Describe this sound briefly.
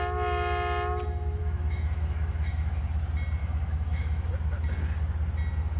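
Amtrak GE Genesis diesel locomotive approaching with a steady low engine rumble.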